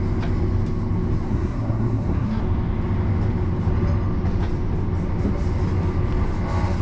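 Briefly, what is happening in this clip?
Regio Shuttle diesel railcar running along the track, a steady low engine hum and wheel-on-rail rumble with a few clicks over the rails.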